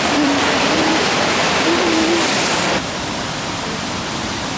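Waterfall rushing, a steady wash of falling water that drops in level and loses its hiss about three seconds in.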